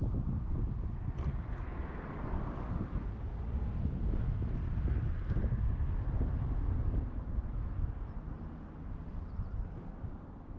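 Wind buffeting the microphone of a camera riding on a moving bicycle, with a road vehicle passing: its tyre noise swells about a second in and fades again a few seconds later.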